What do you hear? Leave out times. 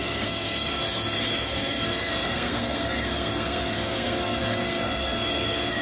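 Table saw ripping maple boards into strips, with a power feeder pushing the stock through the blade. The cut runs steadily, the motor's whine under the noise of the blade in the wood.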